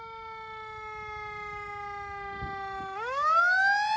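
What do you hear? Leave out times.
Fire apparatus mechanical Q sirens wailing.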